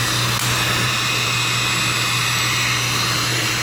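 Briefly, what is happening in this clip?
L'ange Le Duo curling iron's built-in fan running steadily, a soft even whirr and hiss as it blows air over the hot barrel to cool and set the curl.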